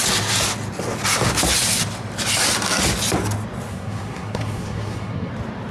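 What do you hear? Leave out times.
Corrugated cardboard shipping carton being handled.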